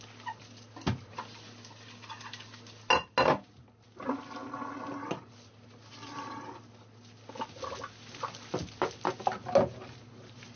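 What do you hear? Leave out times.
Dishes and utensils clinking and knocking together as a kitchen is cleaned up: a string of irregular clatters over a low steady hum.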